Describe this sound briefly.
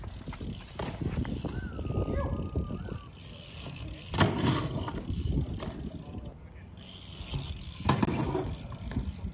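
BMX bike riding on concrete: tyres rolling.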